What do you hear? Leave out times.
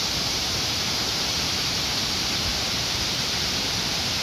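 Steady rushing of a wide multi-tiered curtain waterfall, Tinuy-an Falls, falling into its pool.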